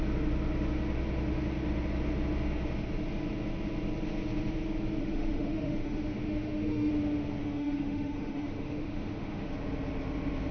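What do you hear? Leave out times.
Mercedes-Benz Citaro city bus idling at a standstill: a steady, loud hum over a low rumble.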